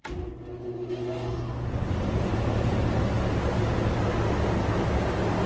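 Large belt-driven exhaust fan of a garage paint booth switched on. About a quarter second in, its hum starts, and the rush of moving air builds over about two seconds to a steady loud drone.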